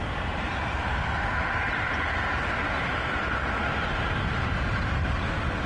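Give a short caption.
Gulfstream G650's twin Rolls-Royce BR725 turbofan engines running as the jet taxis slowly along the runway after landing.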